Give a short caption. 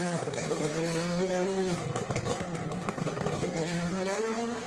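WRC Rally1 cars' turbocharged four-cylinder engines revving hard through gear changes, the pitch rising and falling.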